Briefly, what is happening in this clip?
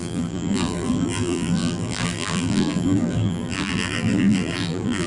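Pen writing on paper, a faint, irregular scratching of strokes as a line of handwriting is written out.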